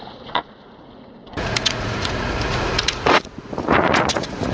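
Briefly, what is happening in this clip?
Ski pole tips clicking on asphalt as two roller skiers pole along, with the rolling of roller ski wheels on the road underneath.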